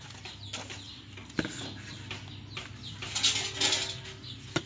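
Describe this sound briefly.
Kitchen knife chopping chillies on a wooden cutting board in quick regular taps, with chickens clucking in the background.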